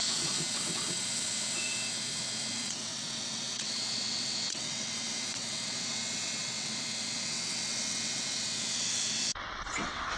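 Four sharp clicks about a second apart over a steady hiss, as a cat paws at a wireless computer mouse.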